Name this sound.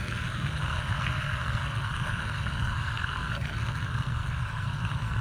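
fidget spinner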